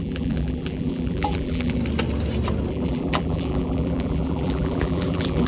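Foil-wrapped fish cooking slowly on a portable gas stove burner, crackling with scattered sharp pops over a steady low background; the pops come more often in the second half.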